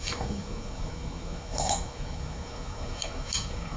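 A few faint clicks from a computer keyboard and mouse: a quick pair about two seconds in, then two lighter ticks near the end.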